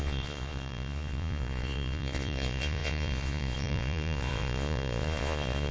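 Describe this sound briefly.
Cars and sports cars driving on a city road, with steady engine and traffic noise. Car horns sound several times.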